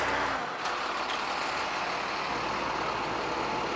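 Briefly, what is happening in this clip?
Flatbed tow truck running as it drives slowly across the lot carrying a race car.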